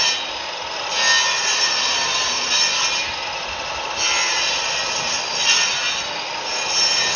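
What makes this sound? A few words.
table saw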